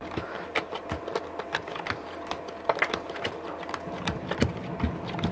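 Playing cards dealt face up onto a felt mat in sped-up footage: a quick, irregular run of faint clicks and snaps as the cards come off the deck and land on the piles.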